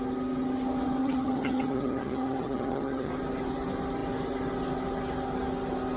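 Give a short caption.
Diesel engines of a concrete pump truck and ready-mix truck running with a steady hum.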